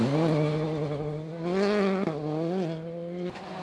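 Rally car engine held at high revs through a corner, its note mostly steady with a brief dip and a couple of small rises, cutting off abruptly about three and a half seconds in.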